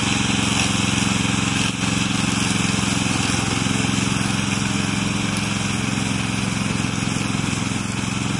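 Loncin petrol engine of a remote-control crawler lawn mower running at a steady pitch as the machine mows tall, dry grass.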